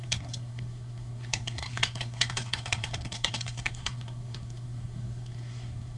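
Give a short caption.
Typing on a computer keyboard: a few separate keystrokes.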